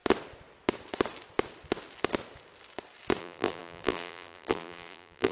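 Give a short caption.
Aerial fireworks bursting overhead. A few scattered bangs come first.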